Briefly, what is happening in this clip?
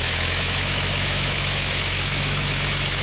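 Panther tank's Maybach V12 petrol engine idling.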